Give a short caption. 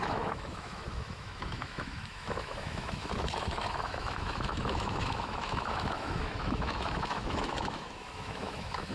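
Wind buffeting the microphone of a camera on a mountain bike riding fast down a dirt forest trail, over a steady low rumble of tyres on the dirt and frequent small knocks and rattles from the bike over roots and bumps.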